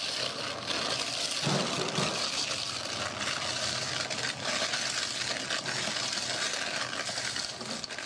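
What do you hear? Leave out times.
Electric paddle mixer running steadily, its paddle churning a thick grey cement mix in a bucket, with a continuous rough churning noise and faint scattered clicks of the mix against the bucket.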